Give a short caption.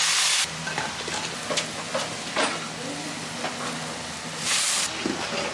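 Vegetables stir-frying in a hot wok over a gas burner: loud, steady sizzling, with the metal ladle clanking and scraping against the wok.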